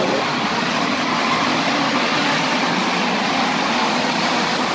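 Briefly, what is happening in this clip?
A pack of midget race cars racing on a dirt track, their engines loud and overlapping, rising and falling in pitch as the cars accelerate down the straights and lift for the turns.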